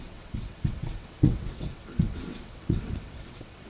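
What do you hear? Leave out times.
Marker writing on a whiteboard: a string of short, separate strokes and taps as letters are drawn.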